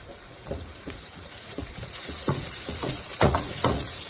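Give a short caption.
Chopped onions, curry leaves and ginger-garlic paste sizzling in hot oil in a frying pan, with scattered short knocks and scrapes from stirring.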